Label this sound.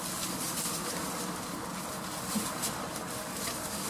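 bird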